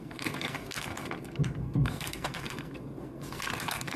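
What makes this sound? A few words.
plastic packaging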